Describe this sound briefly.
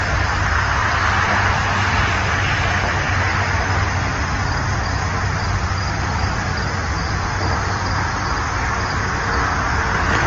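Crickets chirping in a steady, evenly repeating pulse, over a continuous low hum and hiss of background noise.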